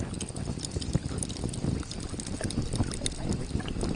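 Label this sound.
water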